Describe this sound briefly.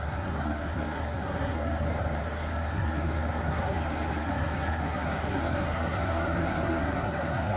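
Diesel engine of a heavily loaded Mitsubishi Fuso Super Great truck running steadily at low speed, growing louder as the truck draws near and passes close.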